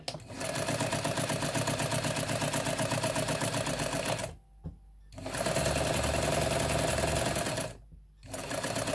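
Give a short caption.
Vintage Jones M949 sewing machine running at a steady speed, stitching through a fabric sample in four runs.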